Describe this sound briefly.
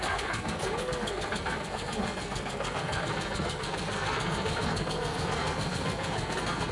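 Small engine of a motorised rail inspection trolley running steadily, with people talking faintly over it.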